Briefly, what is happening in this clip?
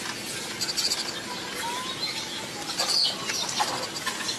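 Birds chirping and trilling: short high calls that come and go over faint outdoor background noise.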